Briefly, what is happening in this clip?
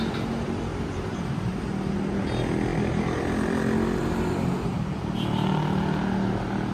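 Steady hum of city road traffic, engines and tyres on a multi-lane street.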